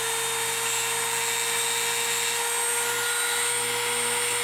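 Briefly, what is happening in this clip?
Dremel rotary tool running at a steady high whine, its pink grinding stone working the sharp crimped edge of a steel recoil spring guide rod into a smooth concave contour and bevel.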